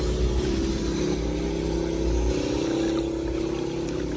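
Floodwater rushing and swirling down a storm drain as leaves are pulled clear of it, with a steady low hum under the rush of water.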